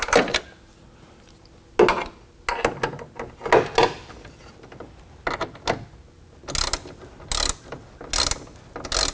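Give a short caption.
Hand ratchet with a T40 Torx bit clicking in repeated short strokes as it tightens a bolt down against a nut held by a wrench, with brief pauses between strokes.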